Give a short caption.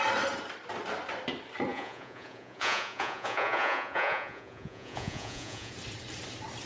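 A measuring cup scooping and scraping a noodle mixture out of a large stainless-steel mixing bowl, with clattering knocks as portions are tipped into aluminium foil pans.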